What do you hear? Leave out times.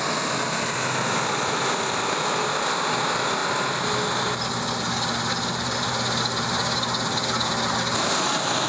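New Holland 8070 combine harvester working through standing wheat: its diesel engine and threshing machinery make a steady, loud mechanical drone.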